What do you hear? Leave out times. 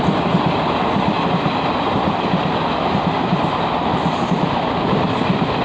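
Passenger coaches of an express train passing close at speed without stopping: a steady, loud rush of steel wheels on the rails, with clickety-clack over the rail joints.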